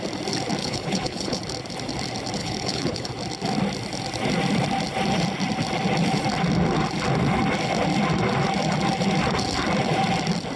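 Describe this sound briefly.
A road racing bicycle riding in a pack, heard through its handlebar-mounted camera: a continuous rapid mechanical whirring and rattling of the drivetrain and wheels, with road and wind noise under a steady hum.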